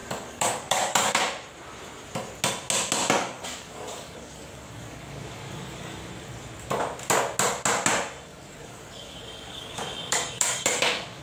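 Hammer striking the slats of a small wooden ramp, in four quick runs of blows with pauses between.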